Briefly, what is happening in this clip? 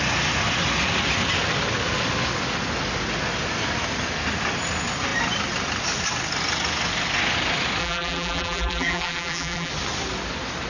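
Diesel city buses and cars passing close by on a busy street, giving steady traffic noise.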